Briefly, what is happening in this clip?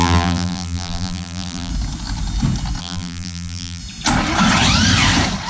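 Large 1/5-scale RC truck driving, motor and drivetrain whining with tyre noise.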